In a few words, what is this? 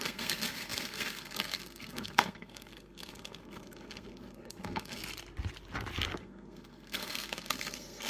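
plastic wrapper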